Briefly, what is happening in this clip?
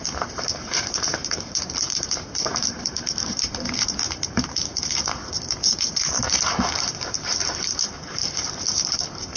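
Foil trading-card packet crinkling and crackling in the fingers as it is worked open, with irregular crisp crackles throughout.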